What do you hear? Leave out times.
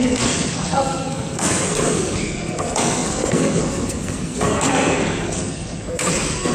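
Badminton rally.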